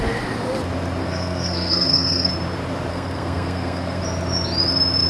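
Two high, thin whistled calls from a rainforest animal, about three seconds apart, each rising quickly onto a held tone for about a second, over faint forest ambience.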